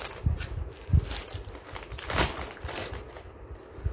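Packaging crinkling and rustling as it is handled, in short irregular crackles with a few soft knocks.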